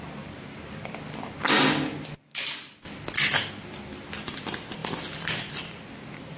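Blue plastic slime container snapped open with a sharp crack about one and a half seconds in, followed by a second, smaller crack. Faint sticky crackles and squishes follow as the slime is pulled out of the container.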